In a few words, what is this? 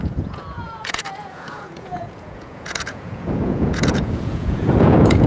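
camera shutter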